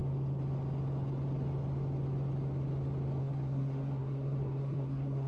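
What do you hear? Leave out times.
Robinson R44 helicopter in flight, heard from inside the cabin: the loud, steady drone of its six-cylinder Lycoming piston engine and rotors, led by a strong low hum that holds one pitch.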